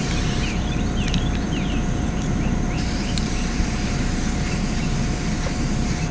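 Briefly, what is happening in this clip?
Aerosol can of traffic marking paint spraying in long hissing bursts with short pauses between them, as the numbers are sprayed through a stencil.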